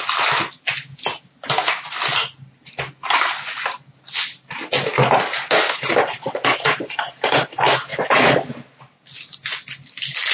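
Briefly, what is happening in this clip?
Trading-card packs being torn open and their foil wrappers crinkled.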